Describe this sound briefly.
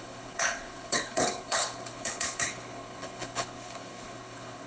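Eggs knocked and cracked against the rim of a stainless steel mixing bowl.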